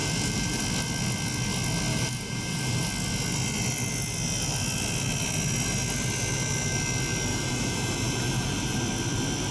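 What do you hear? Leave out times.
Small electric liquid-circulation pump running steadily, pushing water through tubing into an ultrasonic bath: a continuous mechanical drone with a hiss and a thin steady high tone.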